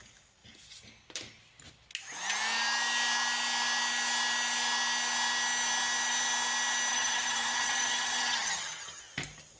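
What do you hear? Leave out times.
Heat gun running with a steady motor hum and fan rush.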